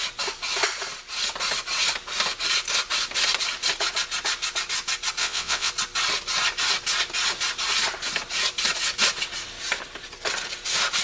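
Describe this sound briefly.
400-grit sandpaper rubbed by hand over a corroded metal surface, in quick back-and-forth strokes with a few brief pauses, scrubbing off corrosion buildup.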